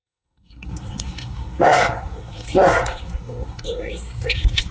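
A dog barks twice, about a second apart. Then a bird calls with quick rising chirps, about two a second, while a short low note repeats underneath, over a steady low rumble.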